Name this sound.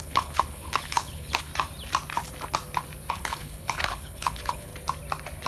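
horse hooves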